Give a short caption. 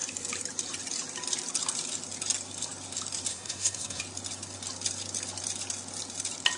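A utensil stirring an egg and condensed-milk custard mixture in a bowl: quick, dense scraping and clicking against the bowl, with a few short ringing clinks.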